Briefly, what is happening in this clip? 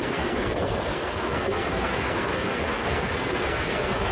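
Heavy storm surf breaking and washing up a sandy beach.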